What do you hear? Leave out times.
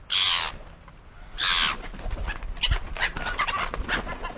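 Black-headed gulls jostling at a food dish: repeated short, harsh calls mixed with wing flapping.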